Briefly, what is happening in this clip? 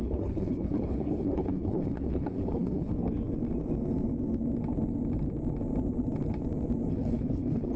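Wind buffeting the microphone of a camera on a moving bicycle.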